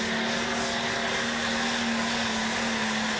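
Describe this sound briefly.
Super stock pulling tractor's diesel engine at full throttle under load during a pull: a loud, steady, high-revving note with a slight waver.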